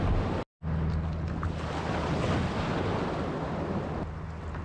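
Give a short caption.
A breaking wave washing over the side of a plastic sit-on-top kayak in the surf, with wind on the microphone.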